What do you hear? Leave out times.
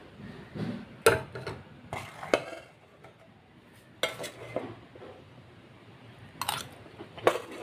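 A metal spoon scraping and clinking against an aluminium pressure cooker and a steel plate as cooked rice is stirred and served, in a string of separate knocks and scrapes.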